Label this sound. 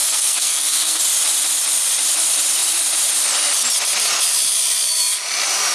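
angle grinder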